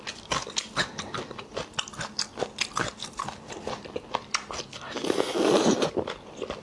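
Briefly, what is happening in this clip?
Close-miked wet chewing and lip-smacking of soft, fatty spicy beef bone marrow.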